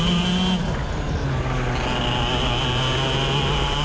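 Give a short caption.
125 cc two-stroke kart engine at racing speed on a lap.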